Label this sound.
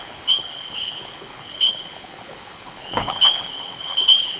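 animal calls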